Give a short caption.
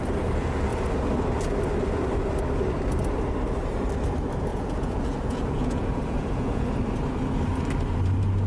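Car engine and road noise heard from inside the cabin while cruising steadily.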